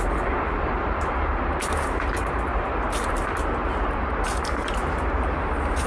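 Steady rushing noise with a deep rumble underneath and scattered sharp clicks.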